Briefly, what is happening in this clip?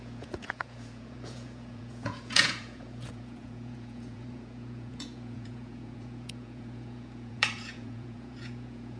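Table knife clinking against a ceramic plate while cutting a meatball into pieces.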